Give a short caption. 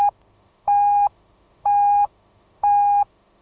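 Radio time signal marking the hour.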